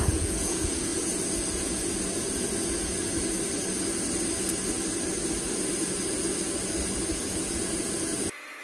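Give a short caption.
TIG welding arc on steel exhaust pipe.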